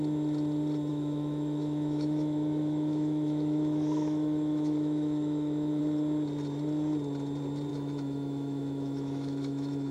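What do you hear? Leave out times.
Electric motor and pusher propeller of a Multiplex EasyStar model plane droning steadily in flight, heard from on board.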